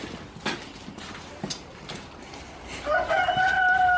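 A few light knocks, then about three seconds in a rooster crows, ending on one long held note.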